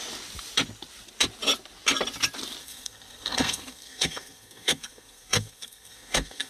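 A hand tool striking rock over and over, about nine sharp blows roughly two every 1.3 seconds, with a short pause partway through: chromite ore being broken by hand.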